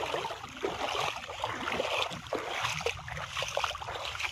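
Shallow river water splashing and sloshing in irregular, uneven bursts.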